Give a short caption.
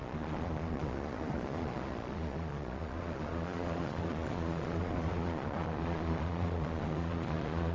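Sea waves washing on a rocky shore, with wind buffeting the microphone.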